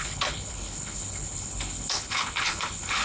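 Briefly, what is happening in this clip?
Plastic clicks and rattles from handling a toy gel-ball blaster shotgun while gel balls are poured into its top-mounted hopper.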